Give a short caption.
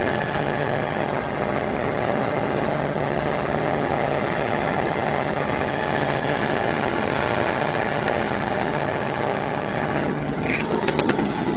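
Wood-Mizer portable band sawmill running, its engine driving the band blade through a red oak log with a steady note.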